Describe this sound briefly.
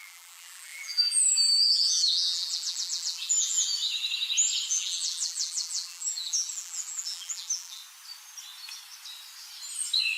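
Songbirds singing.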